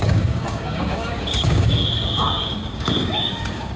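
A few dull ball thuds on the hard court. A whistle blown in one long, steady blast lasting about two seconds, starting about one and a half seconds in, signals the start of the dodgeball round.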